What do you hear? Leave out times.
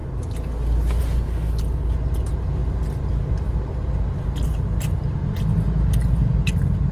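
Close-up chewing and mouth sounds of someone eating siomay and batagor, with many small sharp clicks of a fork against a glass plate, over a steady low rumble in a car's cabin.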